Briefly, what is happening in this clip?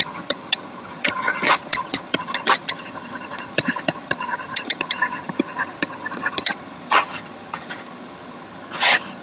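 Stylus tapping and scratching on a pen tablet during handwriting: irregular sharp ticks with a few short scrapes.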